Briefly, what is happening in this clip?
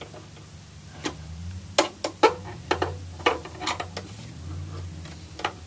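Scattered small clicks and metal knocks of hands working inside an aluminium Mac Pro tower case, handling the PCI card bracket and its hand-tightened screws, over a faint low hum.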